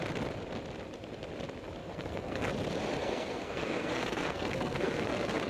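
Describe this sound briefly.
Wind rushing over the microphone of a camera on a moving motorcycle, with the motorcycle's engine and road noise beneath. It drops for a moment several times.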